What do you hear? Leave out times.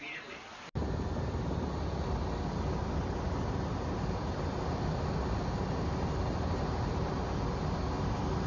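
Helicopter engine and rotor noise heard from on board.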